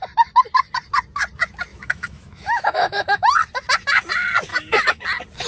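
High-pitched laughter in quick short bursts, about five a second, followed by longer drawn-out vocal sounds that rise and fall in pitch.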